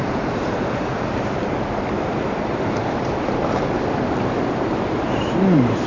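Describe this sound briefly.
Fast-flowing river rushing steadily over rock.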